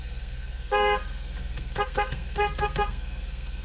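Car horn honked to scare off nearby black bears: one short honk about a second in, then a quick run of about five short toots. The car's engine idles steadily underneath.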